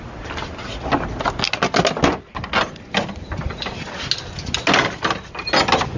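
A door being handled and opened: a run of clicks and knocks, with a sharp knock about two seconds in and more clatter near the end.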